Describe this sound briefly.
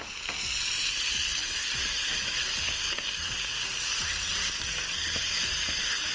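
Chunks of raw lamb searing in hot oil in a frying pan: a steady sizzle, with a few light knocks and scrapes of a wooden spatula as the meat is stirred.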